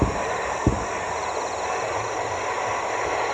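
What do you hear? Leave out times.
Distant aerial fireworks shells bursting, heard as dull low booms.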